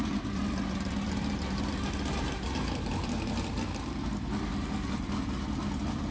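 Dirt late model race car's V8 engine running steadily at low revs as the car is driven slowly across grass.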